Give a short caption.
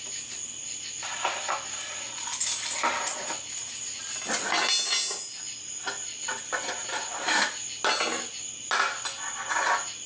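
A metal rod scraping and poking powdery burnt-brass residue in a metal muffin tin, with scattered clinks and knocks as the tin is handled. The clatter comes in irregular bursts over a thin, steady high-pitched whine.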